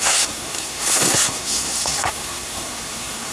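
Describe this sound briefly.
A person eating instant cup noodles with chopsticks.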